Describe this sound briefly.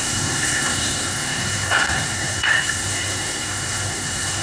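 Hot oil sizzling steadily as sesame-coated binangkal dough balls deep-fry in a small pan.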